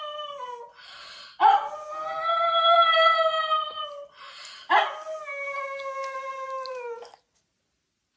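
Pug howling: a drawn-out howl tails off about a second in, then two more long howls follow about three seconds apart. Each starts with a sharp attack and dips in pitch as it ends.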